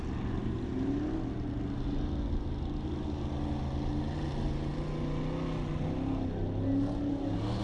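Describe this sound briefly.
Full-size Ford Bronco mud truck's engine revving hard, its pitch rising and falling again and again as the truck churns through deep swamp mud and water.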